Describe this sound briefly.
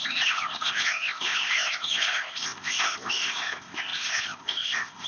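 A crowd of broiler chickens squawking and clucking, many short calls overlapping without a break, as the birds are caught and crated.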